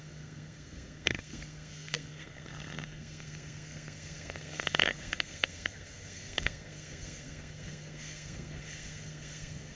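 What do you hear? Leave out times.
A RIB's engine running with a steady low hum.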